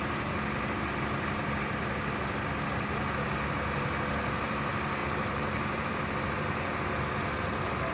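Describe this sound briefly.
Hino AK3HR Ranger bus's engine running steadily under way, heard from inside the cab together with constant road and cabin noise.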